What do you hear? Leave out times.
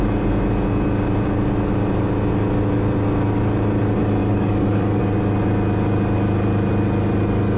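Hughes 269C (Schweizer 300C) helicopter heard from inside the cockpit: its piston engine and rotor run steadily with an even pitch as it flies in low and slow over a field to land.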